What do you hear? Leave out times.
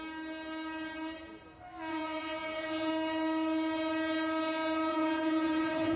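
The horn of the locomotive hauling the 12019 Howrah–Ranchi Shatabdi Express sounds two long blasts.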